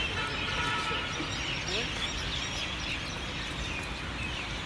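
Many birds chirping and calling at dusk, short quick notes and brief trills over a steady low outdoor rumble.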